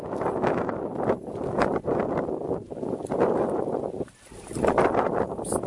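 Wind buffeting the camera's microphone, a loud, uneven rumble with a brief lull about four and a half seconds in.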